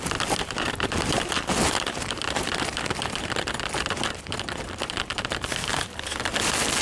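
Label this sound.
footsteps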